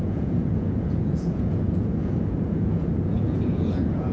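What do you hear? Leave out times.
A man speaking quietly into a microphone, not in English, over a steady low rumble of room noise.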